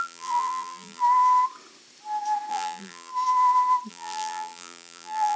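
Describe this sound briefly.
A person whistling a string of about seven short notes, each held at a steady pitch, stepping up and down with gaps between them.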